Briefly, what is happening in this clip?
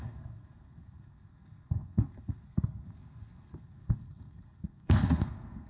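Aerial firework shells bursting.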